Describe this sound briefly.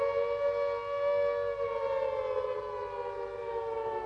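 Air-raid siren wailing. Its pitch winds up and holds, sags slowly.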